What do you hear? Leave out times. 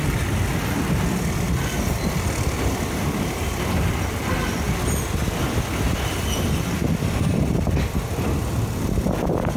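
Passenger train running, heard from aboard a carriage: a steady low rumble and rattle from the wheels and car body.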